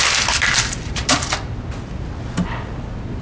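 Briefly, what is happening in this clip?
Pen scratching on paper in a few short quick strokes, writing and scribbling over notes on a handwritten guitar tab.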